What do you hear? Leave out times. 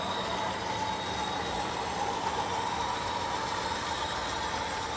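OO gauge model freight train of Accurascale PTA bogie wagons running past on the layout track: a steady rolling rumble of wheels on rail with a steady high whine running through it.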